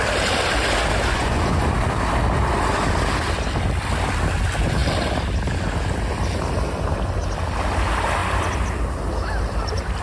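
Small waves washing up on a sandy shore in gentle swells, with wind rumbling on the microphone.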